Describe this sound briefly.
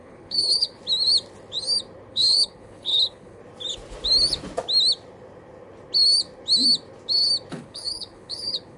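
Pigeon squab squeaking loudly to beg for food, still hungry after a big feed.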